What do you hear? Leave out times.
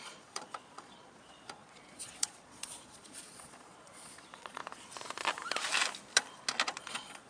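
Paper towel rustling and crumpling in irregular bursts as it wipes oil from around an engine drain plug.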